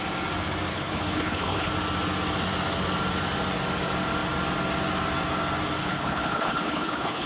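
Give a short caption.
John Deere tractor on Soucy tracks running steadily while pulling a Vlaming double-net bulb planter through a field, with a continuous engine drone.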